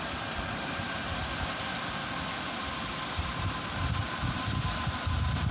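Airbus EC135 twin-turbine helicopter running on the ground after landing: a steady turbine whine and hiss. Irregular low rumbles from wind on the microphone come and go, mostly in the second half.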